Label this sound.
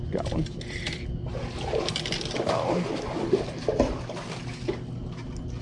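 water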